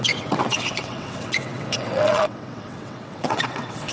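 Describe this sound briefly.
Tennis rally on a hard court.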